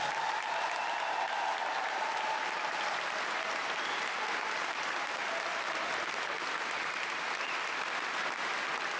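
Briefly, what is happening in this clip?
Concert audience applauding steadily, with a few voices calling out over the clapping, at the close of an orchestral piece.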